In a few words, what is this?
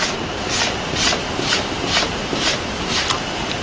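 cat chewing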